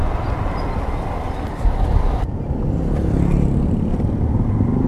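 Motorcycle running along a road while being ridden, a continuous low rumble of engine and road noise, with a steadier engine tone coming through in the second half.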